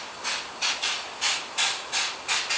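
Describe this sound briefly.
PKP class Pt47 2-8-2 steam locomotive working hard under load with a passenger train.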